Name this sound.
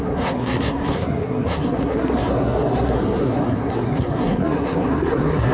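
traffic rumble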